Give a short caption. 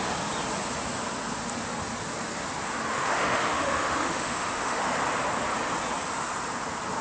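Road traffic noise from a nearby road.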